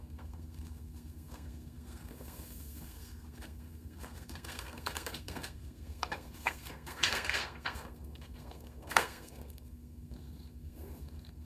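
Sheet of scrap paper rustling and crinkling as it is bent into a funnel to pour excess embossing powder back into its jar, with a louder rustle about seven seconds in and a sharp tap about nine seconds in.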